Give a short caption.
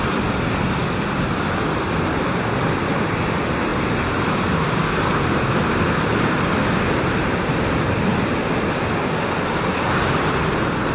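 Ocean surf breaking and washing over a reef, with some wind. It swells and eases in slow surges, dipping briefly a few times.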